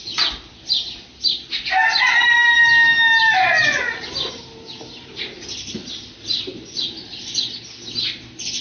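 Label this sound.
rooster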